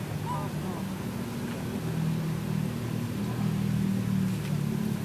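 A motor engine running steadily off-screen, a continuous low hum. There is a faint short squeak about half a second in.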